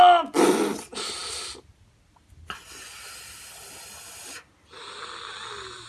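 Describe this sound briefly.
A woman's pained vocal reactions to onion fumes stinging her eyes and nose.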